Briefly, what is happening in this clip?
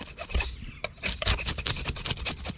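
A fillet knife's blade scraping the scales off a yellowfin whiting on a wooden cutting board: rapid rasping strokes.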